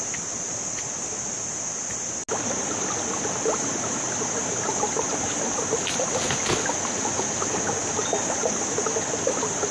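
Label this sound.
insects and footsteps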